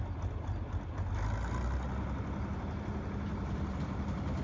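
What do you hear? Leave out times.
Bizon combine harvester's diesel engine running steadily, heard from on the machine beside the engine cover.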